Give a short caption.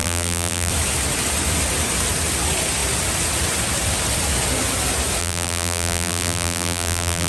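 Man-made rock waterfall pouring down a rock face and splashing into a pool: a steady, even rushing hiss.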